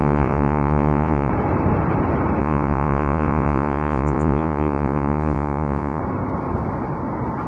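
Wind rushing over the microphone and road noise from a moving motorcycle, a steady rush that gradually quietens toward the end.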